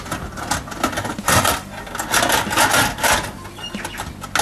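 Brass clock plates and wheels clinking and rattling against a wire mesh basket as they are packed in: a string of irregular small metallic clicks, with a sharper clack near the end.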